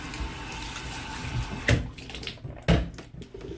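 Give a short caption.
Handheld shower sprayer running water over a wet dog in a bathtub: a steady spray, with a few sharp knocks along the way.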